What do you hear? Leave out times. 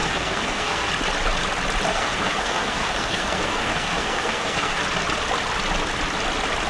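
Small, shallow rocky stream running over stones: a steady, even rush of water with no breaks.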